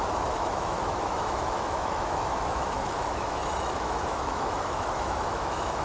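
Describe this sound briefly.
A large flock of common starlings in a murmuration overhead: a steady, dense wash of massed chattering calls and wing noise.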